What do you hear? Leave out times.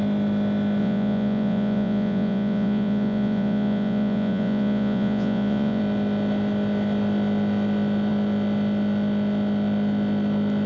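Cabin noise of a Singapore Airlines Airbus A330-300 climbing out after takeoff, heard inside the cabin beside the wing-mounted Rolls-Royce Trent 700 turbofan: a loud, steady drone with a strong low hum and many steady tones above it.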